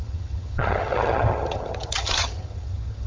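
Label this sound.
shotgun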